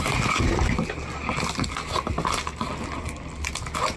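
Shipping mailer bag crinkling and rustling in the hands, a scatter of small irregular crackles, as it is being opened by cutting.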